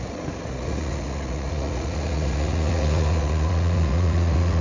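Motorcycle engine running steadily with a low hum that grows slowly louder.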